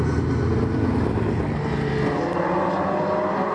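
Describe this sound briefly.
Several modified race car engines running together at racing speed, their pitches rising and falling against one another as the pack accelerates and lifts.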